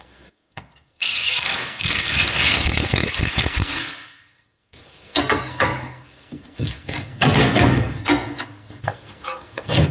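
Ratchet wrench clicking rapidly for about three seconds as it turns a bolt on the front suspension. After a short pause come a series of separate metal clanks and knocks as a pry bar levers against the steering knuckle and control arm.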